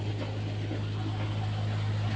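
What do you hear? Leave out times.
Threshing machine running steadily while threshing cowpea, with a constant low hum and scattered light ticks.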